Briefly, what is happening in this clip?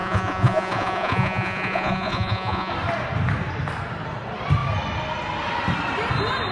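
Basketball game on a hardwood gym court: a ball bouncing in irregular low thuds, with a steady background of players' and spectators' voices.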